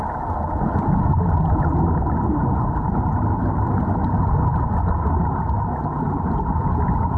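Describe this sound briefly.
Steady, muffled underwater rushing of air and bubbles heard through a waterproof camera housing, with a fluctuating low rumble underneath.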